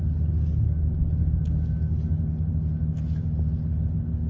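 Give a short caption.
Steady low rumble of city background noise, like traffic, with a constant low hum in it.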